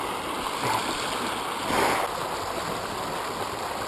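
River water rushing and churning over rocks below a small dam chute, a steady rush with a brief louder swell about two seconds in.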